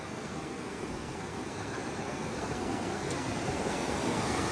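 Rushing snowmelt stream at a road water crossing: a steady rush of water that grows slightly louder.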